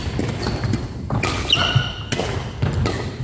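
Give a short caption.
Badminton rally on a wooden indoor court.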